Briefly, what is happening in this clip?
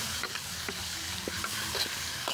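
Food sizzling in a hot wok over a wood fire.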